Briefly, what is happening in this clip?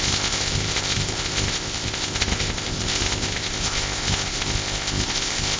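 Heavy rain pelting a car's windshield and roof, heard from inside the moving car, with tyre and road noise underneath. The rain keeps up steadily throughout.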